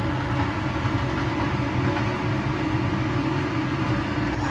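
Water poured from a ladle into the steam port of a wood-fired sauna stove with a closed stone heater, turning to steam inside with a steady rumbling hiss.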